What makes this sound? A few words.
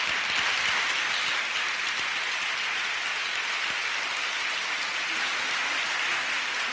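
audience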